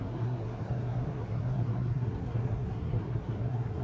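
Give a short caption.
Car wash air-dryer blowers, heard from inside the car's cabin.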